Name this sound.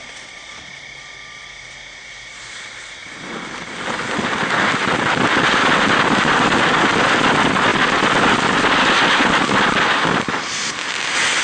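firework fountain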